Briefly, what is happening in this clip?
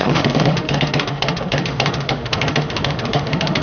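Motorcycle engine running through chrome fishtail exhaust pipes.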